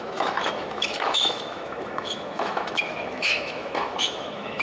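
A tennis serve and rally on a hard court: about six sharp pops of the ball off the rackets and the court, spaced one to one and a half seconds apart, with short squeaks in between.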